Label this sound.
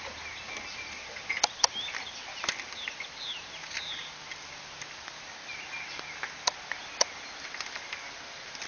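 outdoor ambience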